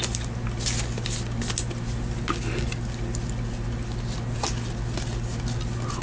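Trading cards being handled and gathered into stacks, with a few faint soft clicks and rustles of card on card over a steady low hum.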